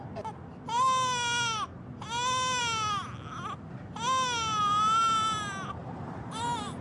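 Infant crying in long wails, four cries with short breaths between them, the last one brief.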